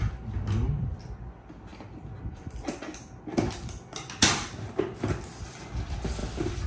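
Cardboard product box being handled and opened on a glass tabletop: rustling, scraping and light knocks, with one sharp click about four and a half seconds in.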